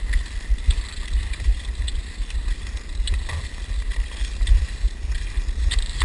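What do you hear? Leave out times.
Wind rumbling on the microphone as skis glide along a packed snow trail, with faint irregular scraping and hissing of the skis on the snow.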